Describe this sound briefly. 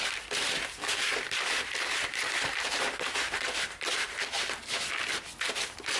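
Gritty scraping and rattling of crushed pumice and cement mix being stirred hard with a stick in a plastic bucket, in fast uneven strokes.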